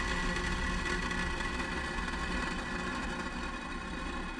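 Falcon 9 rocket engines rumbling steadily during ascent just after liftoff, slowly fading.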